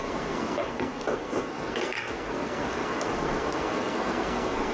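Water poured from a steel bowl into a pan of simmering chicken gravy, then a wooden spatula stirring it, with a few sharp clinks and knocks of utensils against the pan in the first two seconds, over a steady hiss.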